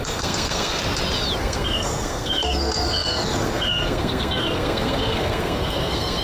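Birds calling: from about two seconds in, a string of short, high, downward-sliding chirps comes roughly every two-thirds of a second. There are a couple of longer falling whistles and a quick run of ticks around four seconds in, over steady background noise.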